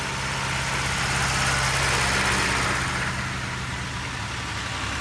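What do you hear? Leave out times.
A procession of vintage farm tractors driving past one after another, their engines running steadily at a low chug. The sound swells as each tractor comes close and eases as it goes by.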